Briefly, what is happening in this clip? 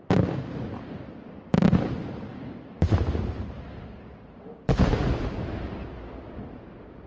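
Senatore Fireworks aerial shells bursting in a night display.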